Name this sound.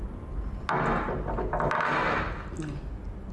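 slurping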